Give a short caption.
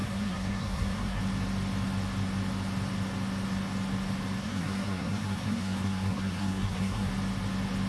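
A steady low hum, one strong low tone with fainter tones above it, unchanging in pitch and level.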